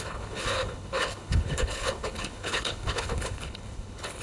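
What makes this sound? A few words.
engine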